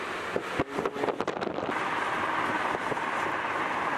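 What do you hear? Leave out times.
Road and wind noise inside a moving car.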